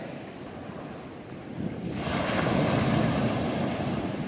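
Sea waves breaking on the beach: one wave surges in about two seconds in, swells, then washes back down. Wind buffets the microphone.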